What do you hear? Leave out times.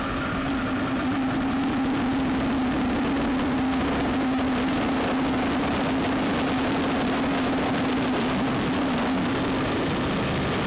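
Onboard sound of a 1400 mm FMS Cessna 182 model plane's electric motor and propeller through the takeoff and climb.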